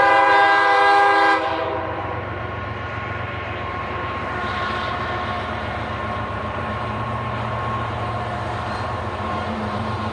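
A CSX freight train's diesel locomotive sounds its horn, a loud chord lasting about two seconds, then keeps up a steady low engine rumble as the train approaches.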